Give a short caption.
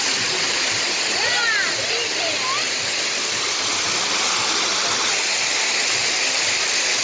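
Steady rushing and splashing of an artificial waterfall pouring over faux-rock walls into a pond.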